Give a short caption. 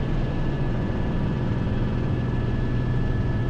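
Helicopter in flight heard from inside the cabin.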